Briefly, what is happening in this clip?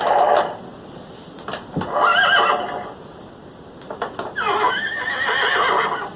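Thinkway Toys Toy Story Collection Bullseye toy horse playing recorded horse whinnies and neighs from its built-in speaker as it is pressed.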